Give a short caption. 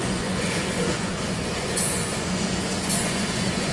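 Cars of a mixed manifest freight train rolling past: a steady rumble of steel wheels on rail with scattered clicks and squeaks.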